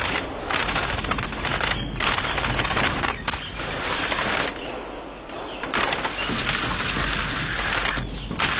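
Skate wheels rolling and clattering over rough stone paving and steps, a coarse rattle with many small knocks that cuts off and restarts abruptly several times.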